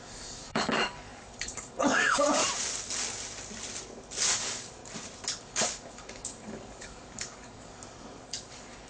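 Chopsticks clicking and scraping against plastic takeout containers and dishes while food is picked up: scattered clicks and clatters, the loudest about half a second in and again about two seconds in.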